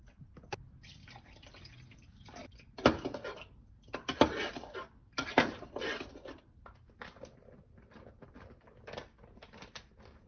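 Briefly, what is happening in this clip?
Vinegar poured from a bottle into a measuring jug of sauce ingredients.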